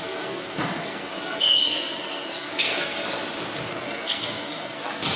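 Volleyball rally on a hardwood gym floor, echoing in the large hall: the ball is struck with sharp smacks about once a second, between short high squeaks of sneakers and the thud of feet on the floor.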